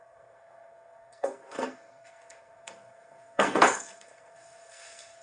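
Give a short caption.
Metal knocks and clatter as a portable gas stove and its hose-connected gas canister are lifted off the top of a mini fridge.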